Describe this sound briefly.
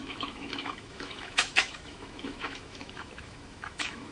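Close-up eating sounds: a mouthful of instant noodles drawn in off chopsticks and chewed, with irregular wet mouth clicks and smacks.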